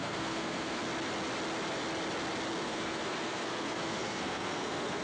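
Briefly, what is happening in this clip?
Electric motor and propeller of a Bixler 3 foam RC plane in flight, recorded by its onboard camera: a steady droning whine over a loud hiss of rushing air.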